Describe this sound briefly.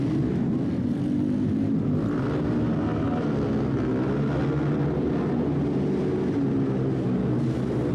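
Several small four-stroke youth ATVs (manual-shift mini quads) racing together, their engines overlapping and rising and falling in pitch as they rev through the gears.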